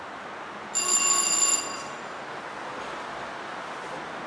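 A high-pitched ringing tone sounds for about a second, starting about a second in, over steady background noise.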